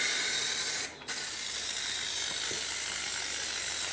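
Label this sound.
spray paint can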